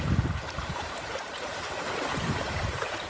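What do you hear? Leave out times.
Muddy river flowing in a steady rush, with splashing as elephants wade through the water.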